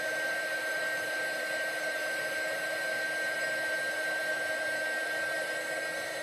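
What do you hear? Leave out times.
Handheld craft heat tool running steadily, its fan whirring with a steady high whine as it blows hot air over a freshly inked paper tag to dry the ink.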